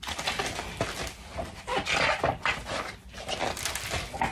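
Soft rustling and handling noise of a picture book being moved and its page turned, with scattered light ticks and crinkles.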